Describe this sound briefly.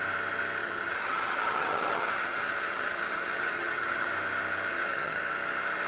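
Paramotor engine running steadily in flight, with a strong high whine over its note.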